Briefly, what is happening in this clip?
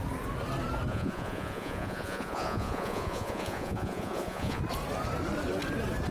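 A siren in a slow wail.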